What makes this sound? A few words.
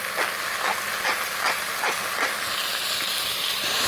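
pepper mill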